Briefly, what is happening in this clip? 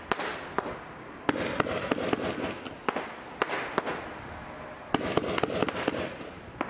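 A 30-shot, 20 mm firework cake (NICO Paris) firing in volleys.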